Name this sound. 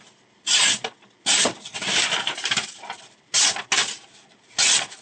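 knife cutting paper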